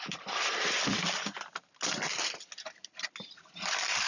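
Plastic-wrapped amenity kits rustling and crinkling as they are handled and put into a wooden box. There is a sharp knock about one and a half seconds in, the loudest moment, then a short run of light knocks and another burst of crinkling near the end.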